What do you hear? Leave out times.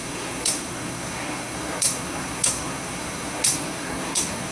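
Push button and small relay on a perfboard circuit clicking as the button is pressed and released, the relay pulling in and dropping out.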